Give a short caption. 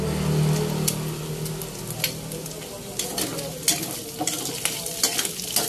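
Diced pork frying in hot oil in a pan, sizzling steadily as it browns.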